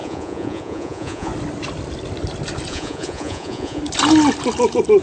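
Pool water trickling and lapping steadily, then about four seconds in a sharp splash as a toddler slaps the water with his hands, followed by a short burst of voice with quick, repeated notes.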